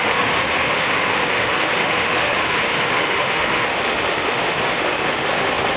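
Diesel engine idling steadily.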